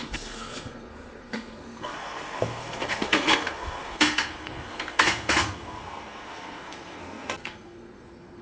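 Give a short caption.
Scattered knocks and clicks of handling things in a bathroom.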